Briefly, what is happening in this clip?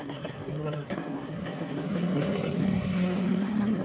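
Metal-cutting machine tool slotting internal gear teeth with a reciprocating cutter bar, running with a steady, repetitive mechanical clatter.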